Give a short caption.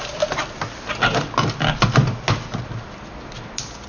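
Irregular sharp plastic clicks and taps from fuel-line quick-connect fittings and hoses being handled at the top of an in-tank low-pressure fuel pump module.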